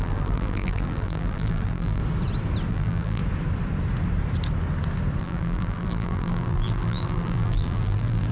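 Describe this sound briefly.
Steady low rumble of city traffic, with a few short bird chirps here and there.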